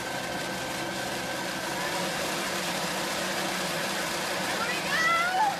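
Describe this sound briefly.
Electric leaf blower running steadily, blowing air into a plastic-sheet blob to inflate it: a constant rush of air with a steady motor whine.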